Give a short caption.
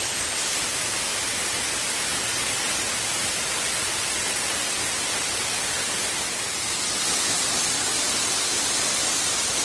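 Waterfall pouring: a steady, even rush of falling water close by.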